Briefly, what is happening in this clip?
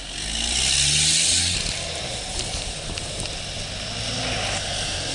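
Off-road 4x4 engines revving hard, their pitch climbing and falling in several loud passages.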